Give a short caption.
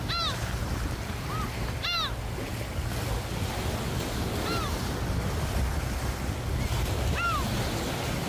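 Sea waves washing on the beach, with wind rumbling on the microphone.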